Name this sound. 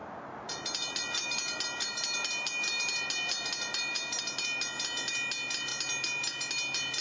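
crossing bell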